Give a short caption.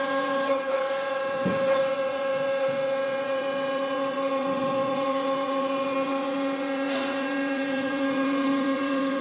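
Husqvarna electric demolition robot's motor and hydraulic pump running with a steady pitched hum as it crawls down concrete stairs on its tracks. A few short knocks as it moves.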